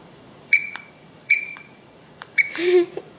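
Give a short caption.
Squeaker in a plush dog toy squeezed again and again: short high squeaks all at the same pitch.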